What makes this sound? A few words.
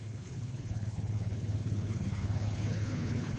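engine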